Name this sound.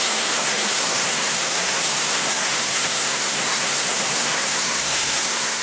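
stream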